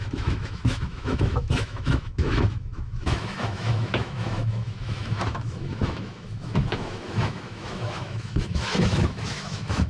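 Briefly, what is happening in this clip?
Rustling of bags, a foam sleeping mat and fabric, with scattered knocks, as bedding is handled and laid out on a wooden plank bunk.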